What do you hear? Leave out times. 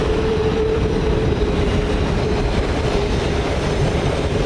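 Autorack freight cars of a CSX train rolling past: a steady rumble and clatter of steel wheels on rail.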